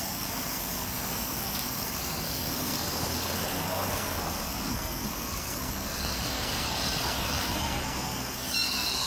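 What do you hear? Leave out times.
Steady road-traffic noise.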